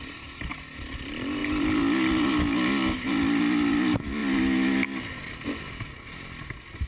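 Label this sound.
motorcycle engine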